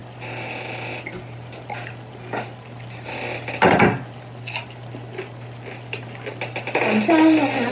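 Close-up eating sounds of a seafood boil: scattered small clicks and smacks of chewing and utensils over a low steady hum, with one louder knock about three and a half seconds in and a short hummed "mm" near the end.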